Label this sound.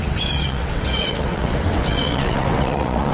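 songbirds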